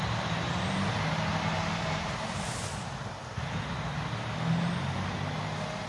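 Truck passing on a nearby highway: a steady, low engine drone with tyre and road noise.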